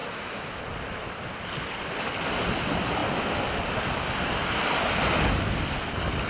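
Sea waves washing against shoreline rocks, with wind buffeting the microphone. It is a steady rush of noise that grows gradually louder.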